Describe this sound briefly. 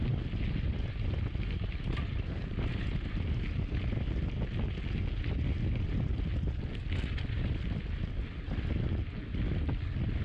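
Steady, loud wind buffeting on a handlebar-mounted camera microphone from a mountain bike ridden fast, mixed with the rumble of tyres rolling over a gravel forest road.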